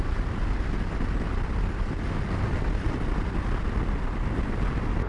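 Steady wind rush and running noise of a Yamaha FJR1300 sport-touring motorcycle cruising at road speed, heaviest in the low end where the wind buffets the microphone.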